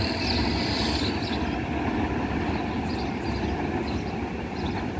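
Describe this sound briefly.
Vivalto double-deck passenger train running away around a curve, its steady low rumble slowly fading as it leaves.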